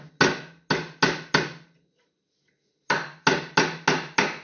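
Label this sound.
hammer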